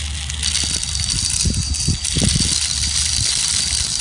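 Steel BBs pouring from a plastic bottle's spout into the loading port of a Daisy Red Ryder BB gun, a continuous rattling trickle that starts about half a second in.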